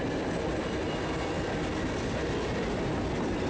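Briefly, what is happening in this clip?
Freight cars of a mixed freight train (boxcars, tank cars and gondolas) rolling steadily past, their steel wheels running on the rail.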